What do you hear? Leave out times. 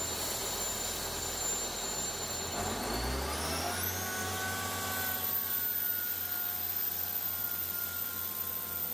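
Class 158 diesel multiple unit standing with its diesel engines running.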